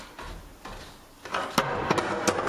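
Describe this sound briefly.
Footsteps coming down a wooden staircase.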